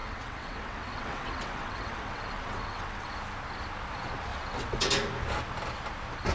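Steady background hiss with a faint high chirp repeating about twice a second, and a few short knocks and clicks about four and a half seconds in and again near the end.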